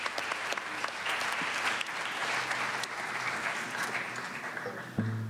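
Audience applauding in a theatre, a steady patter of many hands that thins out about four and a half seconds in, as a low plucked note from the band sounds near the end.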